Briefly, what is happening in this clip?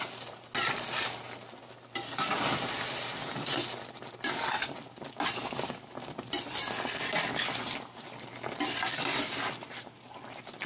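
A metal utensil stirring meatballs and penne in a simmering cream sauce in a stainless steel skillet, scraping against the pan in irregular strokes, with a few sharp clinks.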